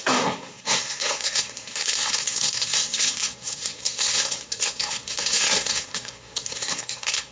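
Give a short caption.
Foil and plastic wrapping of a trading-card pack crinkling and tearing as it is pulled open by hand.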